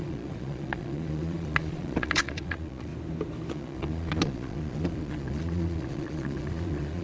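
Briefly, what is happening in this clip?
Scattered light clicks and clinks of plastic and metal parts handled in a metal tray.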